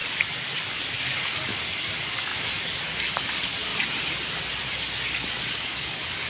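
Steady outdoor background hiss with a few faint, short ticks and chirps scattered through it.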